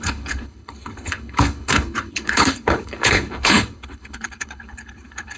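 An open-end wrench clinks against the brass hex nut of an espresso machine's pressure switch as the nut is loosened. About five sharp metallic clicks come in the middle, with lighter ticks before them, then fainter ticking as the switch is turned by hand.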